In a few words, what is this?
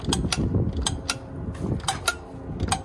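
toy mechanism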